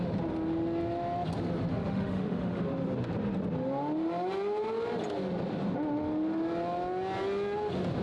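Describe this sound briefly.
Ferrari F40's twin-turbo V8 with a custom titanium exhaust, heard from inside the cabin while accelerating hard. The pitch climbs on each of several pulls and drops sharply at each gear change.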